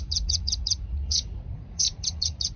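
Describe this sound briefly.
Velvet-fronted nuthatch calls.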